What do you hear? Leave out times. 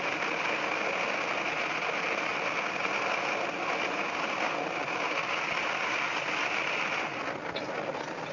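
Sanriku Railway 36-200 diesel railcar running through a tunnel, a steady rush of engine and wheel-on-rail noise.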